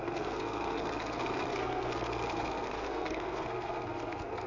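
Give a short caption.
Suzuki DR250R trail bike's single-cylinder four-stroke engine running steadily under way, its pitch rising and falling a little with the throttle. Frequent clicks and rattles run through it over the rough track.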